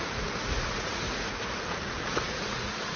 Soundscapes > Urban
Rain Sound
rainstorm in a small town